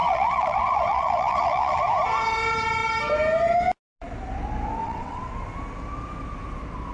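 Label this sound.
siren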